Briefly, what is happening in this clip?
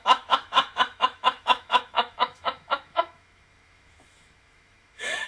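A woman laughing hard.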